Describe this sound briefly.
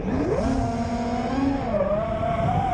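A 5-inch freestyle FPV quadcopter's brushless motors (T-Motor LF40 2450Kv) whining with their propellers over a rushing hiss.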